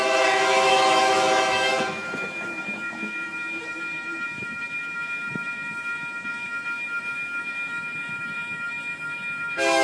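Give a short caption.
Union Pacific diesel locomotive's multi-note air horn sounding long, long, short, long, the grade-crossing signal. The last long blast is the loudest, as the lead locomotives pass close by. A steady rumble of the moving train runs between the blasts.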